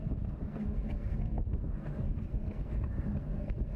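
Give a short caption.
Wind buffeting the microphone of a camera carried on a run: a loud, steady rumble with a steady low hum beneath it.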